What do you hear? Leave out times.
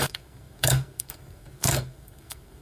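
Hands squeezing and pressing fluffy slime, making wet squishing sounds.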